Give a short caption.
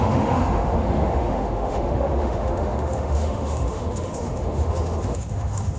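Footsteps and the rustle of dry leaves and grass during a dog walk, with light clicks and wind rumble on the microphone.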